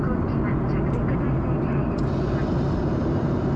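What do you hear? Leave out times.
Steady, loud cabin noise of a Boeing 737-800 in flight, heard from a window seat beside the CFM56 engine: an even rush of airflow and engine noise with a constant low hum, and faint voices in the cabin.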